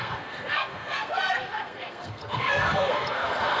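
Volleyball rally in an arena: crowd noise and players' calls, with thuds of the ball being dug and played.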